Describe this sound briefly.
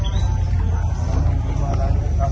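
Outdoor ambience: faint, indistinct voices of people talking at a distance over a low rumble.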